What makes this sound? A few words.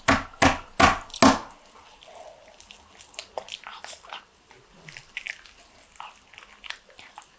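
hand slapping table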